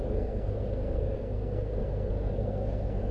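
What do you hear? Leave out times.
BMW GS Adventure motorcycle's boxer-twin engine running at a steady cruise, with a constant low drone under wind and road noise.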